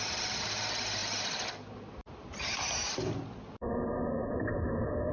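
Electric motor and gearbox of a small RC scale truck whirring steadily under load, broken by abrupt edit cuts. About four seconds in, the sound turns duller and muffled, with a few small clicks.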